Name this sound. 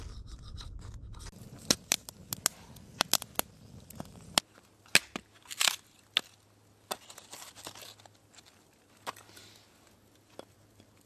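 cracking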